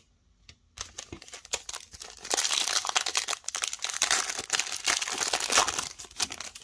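Foil trading-card pack wrapper being torn open and crinkled by hand. A dense crackling starts about a second in, is loudest in the middle and stops about a second before the end, after a single click near the start.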